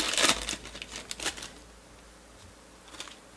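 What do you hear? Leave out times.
Foil trading-card pack wrappers crinkling and tearing as packs are ripped open by hand.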